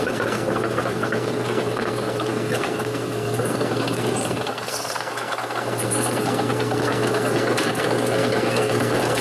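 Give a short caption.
Volvo EC210 crawler excavator running, its diesel engine giving a steady drone under a dense mechanical rattle.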